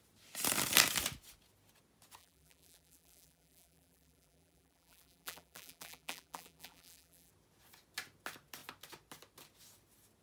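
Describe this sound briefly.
A deck of tarot cards being shuffled by hand.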